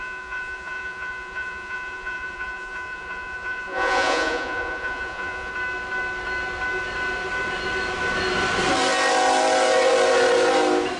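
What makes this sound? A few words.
train horn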